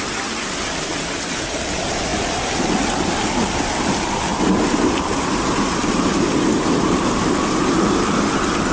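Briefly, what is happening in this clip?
Howling wind.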